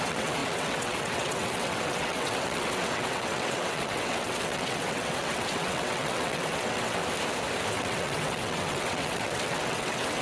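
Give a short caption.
Steady rain falling on a wooden deck and the leaves of the surrounding woods during a thunderstorm, with a few sharper drops ticking nearby.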